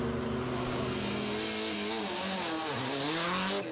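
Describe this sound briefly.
Subaru Impreza WRC rally cars' turbocharged flat-four engines at full throttle on tarmac, the pitch climbing and dropping with each gear change and lift. The sound jumps abruptly several times as one pass cuts to the next.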